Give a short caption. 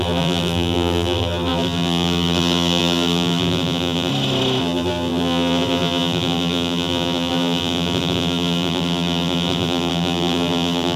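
Drift car engine heard from inside the cockpit: blipped.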